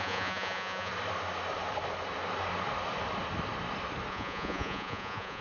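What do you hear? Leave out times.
Northern Pacer diesel railbus passing: a steady diesel engine drone with the rumble of its wheels on the rails.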